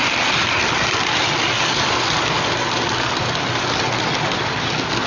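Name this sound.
insects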